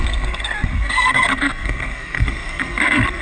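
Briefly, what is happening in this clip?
Rotax Max 125cc single-cylinder two-stroke kart engine, heard from on board, its pitch falling steadily as the kart slows.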